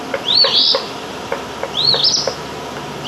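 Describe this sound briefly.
A bird chirping.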